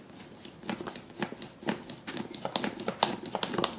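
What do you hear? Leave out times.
Plastic rabbit-shaped lid of a Takara Tomy Kurunde Korokoro Odango Party toy dango maker clicking and knocking against its base as it is pushed back and forth, rolling a log of rice-flour dough into balls.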